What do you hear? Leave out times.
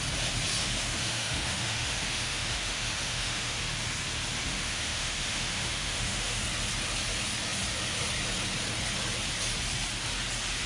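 Car wash pressure wand spraying water onto a car's engine bay.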